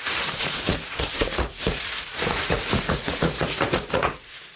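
Plastic bubble wrap crackling and crinkling as it is unwound and pulled off a small boxed item, with a dense run of crackles through the middle that eases off near the end.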